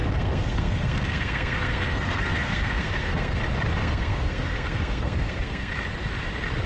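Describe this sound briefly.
Wind buffeting a GoPro's microphone during a fast ski descent, with skis scraping over freshly groomed snow, swelling louder a few times.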